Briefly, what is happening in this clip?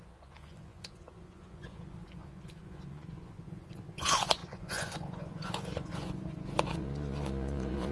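Close-miked chewing and biting of seafood and raw vegetables.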